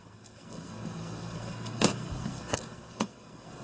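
Three sharp clicks of a screwdriver working at the screws of an electric fan's neck housing, over a low steady hum.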